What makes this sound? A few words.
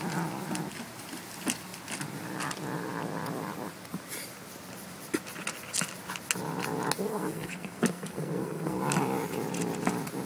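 cat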